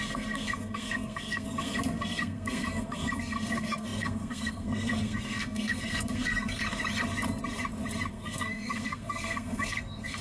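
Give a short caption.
Peregrine falcon chicks calling while the adult feeds them: a dense run of rapid, short repeated notes with clicking. Underneath is a steady low hum.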